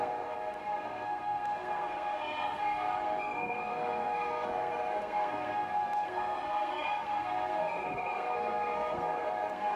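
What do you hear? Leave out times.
A bow drawn across a copper object, giving sustained metallic tones at several pitches at once.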